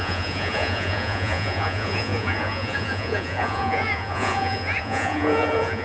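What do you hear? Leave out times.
Diesel-hauled passenger train pulling into a station platform.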